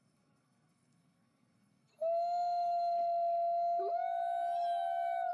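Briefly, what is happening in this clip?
Gray wolf howling.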